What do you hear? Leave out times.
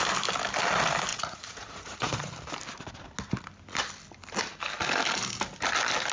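Plastic bag of hard wax beads crinkling.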